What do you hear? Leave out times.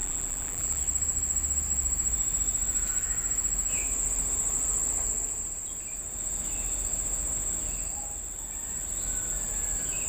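Steady high-pitched drone of insects.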